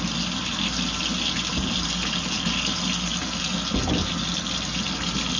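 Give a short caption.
Tap water running steadily as a small engine part is rinsed clean.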